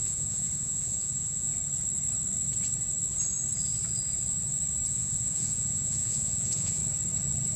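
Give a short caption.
Steady, high-pitched drone of insects shrilling in the undergrowth, over a constant low rumble.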